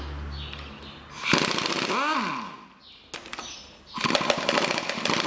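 Pneumatic wrench undoing the connecting-rod cap bolts of an engine's fourth cylinder: two bursts of the air motor, the first about one and a half seconds in and the second near the end, the second with rapid hammering, each winding down in pitch as the trigger is released.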